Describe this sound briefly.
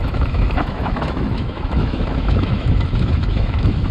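Orange Stage 6 mountain bike descending a rough dirt trail: constant rumble of tyres over dirt and roots with rapid knocks and rattles of the chain and frame over the bumps.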